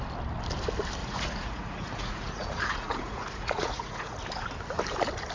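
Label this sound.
footsteps and splashing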